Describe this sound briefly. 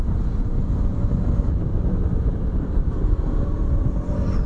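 Bajaj Pulsar RS200's single-cylinder engine running as the motorcycle is ridden along, its pitch drifting slowly up and down with the throttle, under steady wind and road noise on the microphone.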